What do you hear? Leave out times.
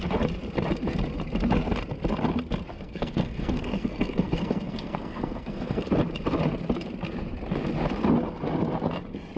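Mountain bike ridden over a rough, rocky trail: tyres crunching over dirt and rock, with the bike rattling and clattering over the bumps in a steady stream of small knocks.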